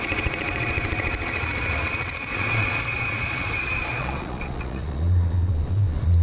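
Manual metal lathe cutting a toothed steel part, the tool making a fast, even knocking rhythm with a high whine. About two and a half seconds in the cut ends, and the whine fades over the next couple of seconds as the spindle stops, leaving a low hum.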